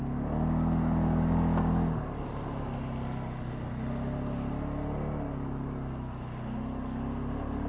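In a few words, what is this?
ATV engine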